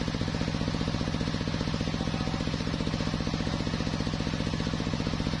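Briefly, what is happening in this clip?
Homemade circular sawmill running, its big circular blade spinning and sawing teak logs.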